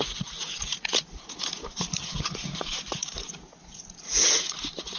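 Small clicks, ticks and rustles of fingers picking fishing spoon lures out of a hard-shell case, the metal lures tapping against the case. A brief louder rustle about four and a half seconds in.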